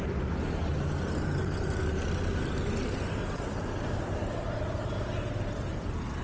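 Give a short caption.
Road traffic passing on a busy city road, cars and a bus going by.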